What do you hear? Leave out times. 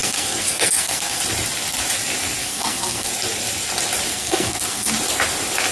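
Onions and spices sizzling in hot oil in a small steel kadai over a wood fire, a steady hiss with scattered small clicks.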